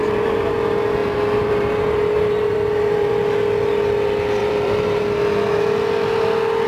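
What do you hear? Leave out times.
Motorboat engine running at a steady speed: a constant, even drone that holds one pitch throughout.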